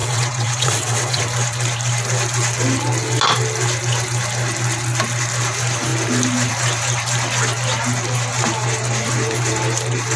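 Cream poured into a pan of simmering spaghetti sauce and stirred in with a wooden spatula: soft liquid pouring and sloshing over a steady low hum. One sharp knock comes about three and a half seconds in.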